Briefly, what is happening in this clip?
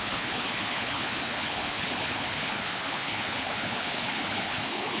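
Small woodland waterfall rushing steadily over a rock ledge and splashing through a rocky stream.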